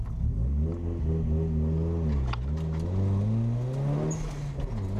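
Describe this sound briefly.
Nissan S13's turbocharged CA18DET four-cylinder engine revving hard, heard from inside the cabin, its pitch climbing and dropping again and again as the car is driven through a drift course.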